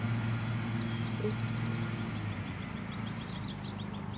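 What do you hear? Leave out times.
Birds chirping and trilling over a steady low mechanical hum.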